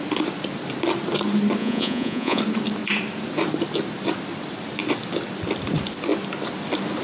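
A person chewing raw vegetables with the mouth closed: faint, irregular crunches close to the microphone.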